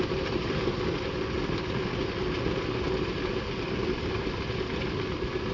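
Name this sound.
pouring water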